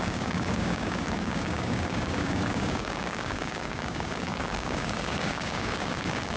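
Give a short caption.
Steady rain hiss with a low hum under it.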